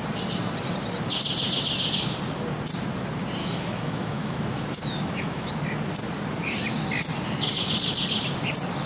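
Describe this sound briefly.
Birdsong ambience.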